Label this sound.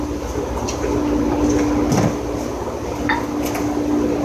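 dumbbell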